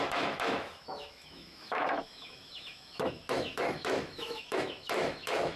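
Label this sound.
rooster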